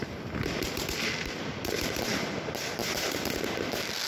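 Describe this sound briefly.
Piromax Axion (PXB3933) firework battery firing shot after shot in quick succession, with dense popping and crackling from the bursts that never pauses. Several times it swells into denser, hissing crackle.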